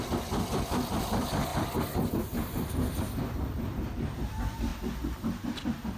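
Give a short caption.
Steam locomotive hauling a passenger train away from the station, its exhaust beating in a steady rhythm.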